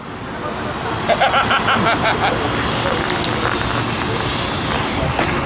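Distant model airplane engine droning with a steady high whine. About a second in comes a quick run of about eight loud, evenly spaced pitched pulses lasting just over a second.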